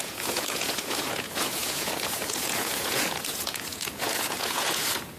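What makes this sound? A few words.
plastic bag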